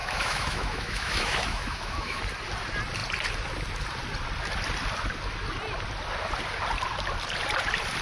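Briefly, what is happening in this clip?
Wind rumbling on the microphone over shallow lake water lapping.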